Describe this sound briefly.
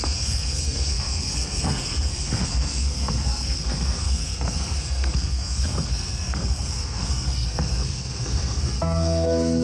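Cicadas buzzing steadily in the trees, with wind rumbling on the microphone and scattered footsteps.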